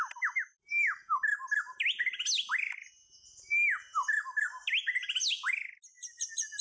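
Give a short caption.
White-rumped shama singing: a varied run of clear whistled phrases, up- and down-sliding notes and fast high trills, broken by short pauses.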